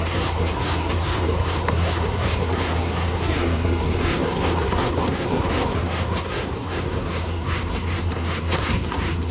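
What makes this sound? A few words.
carpet scrubbing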